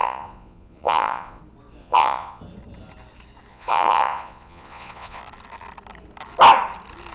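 Small puppy barking in short, sharp yaps, about a dozen over several seconds, several coming in quick pairs.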